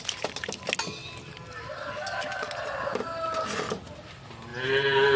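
A rooster crowing: a gliding call in the middle, then a louder, held crow near the end. At the start come light splashes and knocks as a gourd is washed in a metal basin of water.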